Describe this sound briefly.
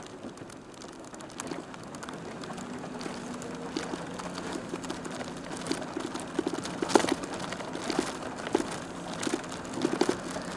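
School van's engine running at low speed as the van cruises slowly, a faint steady hum with scattered small clicks and knocks.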